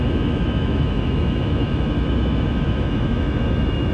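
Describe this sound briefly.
Airbus A321's CFM56 turbofan engines heard from inside the cabin, spooling up to takeoff thrust.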